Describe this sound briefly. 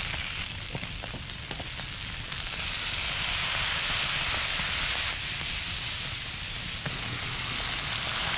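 A knife chopping fresh herbs on a wooden cutting board, a rapid run of sharp knocks.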